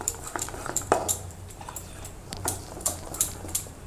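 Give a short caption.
A metal spoon stirring thick gram-flour batter in a stainless steel bowl, clinking and tapping irregularly against the bowl, with a few harder knocks.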